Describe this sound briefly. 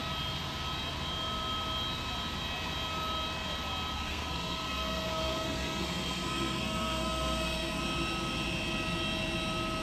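Jet aircraft turbine whine: several steady high whines over a rushing noise.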